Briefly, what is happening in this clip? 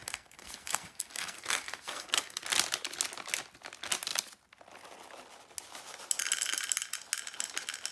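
A cat eating dry kibble from a bowl: crunching and clicking comes in bursts, with short pauses between.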